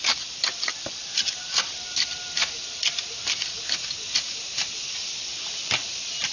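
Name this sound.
knocks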